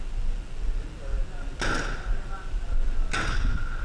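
Two paintball marker shots, about a second and a half apart, each a sharp pop with a short echoing tail.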